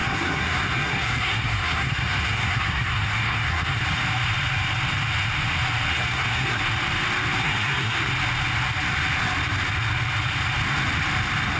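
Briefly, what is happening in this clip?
Kawasaki Concours 14's inline-four engine running at road speed, under a steady rush of wind over the bike-mounted microphone. A few faint, short rising tones come and go.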